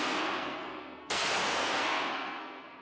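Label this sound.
gunshot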